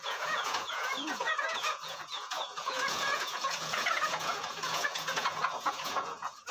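Many caged laying hens clucking busily all at once, excited by the sight of feed.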